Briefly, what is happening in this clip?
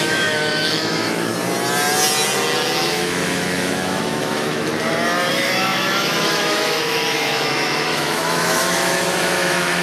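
Several small racing minibikes' engines run hard around the track together, their overlapping notes rising and falling as the riders rev out and back off through the corners.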